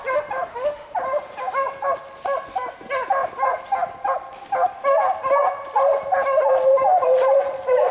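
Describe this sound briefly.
A pack of beagles baying in full cry, running a rabbit's track, with many overlapping voices.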